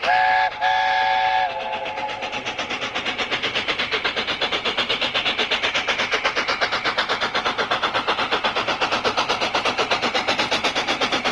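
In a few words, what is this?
steam locomotive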